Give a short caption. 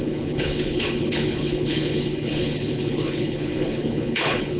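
KitchenAid stand mixer running with a steady hum while the sour cream is folded into the whipped cream.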